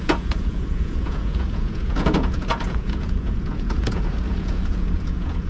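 Rain falling on a car's roof and windshield, heard from inside the car: scattered sharp drop taps over a steady low rumble.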